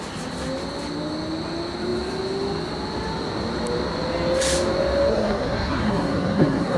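Interior of a Bombardier Flexity Berlin tram underway: wheel and running noise, with the traction drive's whine rising steadily in pitch as the tram accelerates. A short hiss about four and a half seconds in.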